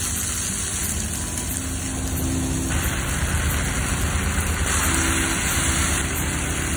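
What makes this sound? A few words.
frying pan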